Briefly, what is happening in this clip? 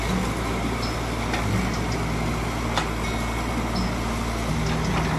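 Caterpillar hydraulic excavator's diesel engine running steadily under load while the bucket digs into brush and soil, with a few sharp clicks.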